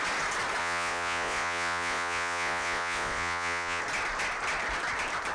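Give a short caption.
Audience applauding.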